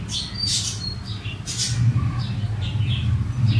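Hands rolling soft mashed-potato dough into a finger shape between the palms, with soft rubbing and several short, high squeaks, over a steady low hum.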